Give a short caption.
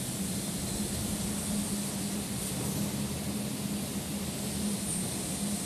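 LVD Axel 3015S 4 kW laser cutter cutting 20 mm mild steel plate: the cutting jet gives a steady hiss over a steady machine hum.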